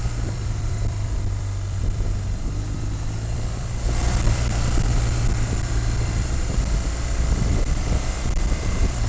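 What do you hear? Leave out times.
Motorcycle engine running under way on the road.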